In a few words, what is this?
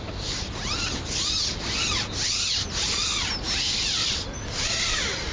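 scraping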